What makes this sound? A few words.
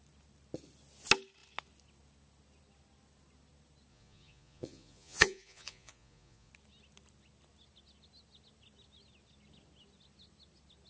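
paintball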